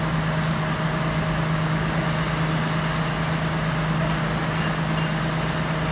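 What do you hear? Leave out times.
Steady traffic noise with a constant low hum throughout.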